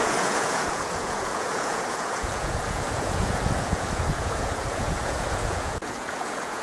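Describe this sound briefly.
Small creek in flood after heavy rain, fast muddy water rushing steadily along its stone-walled channel.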